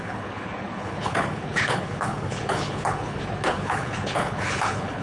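Table tennis rally: a ping-pong ball clicking off the paddles and the table, about two to three hits a second, starting a little over half a second in.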